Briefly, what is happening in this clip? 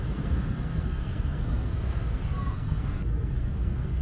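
Steady road traffic on a city street: a continuous rumble of passing vehicles.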